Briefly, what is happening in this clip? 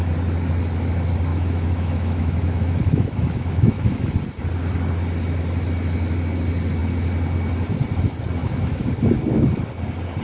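A steady low hum.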